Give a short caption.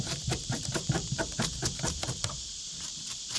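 A knife blade scraping scales off a bluegill on a plastic cutting board, in quick irregular strokes. A steady chorus of insects runs underneath.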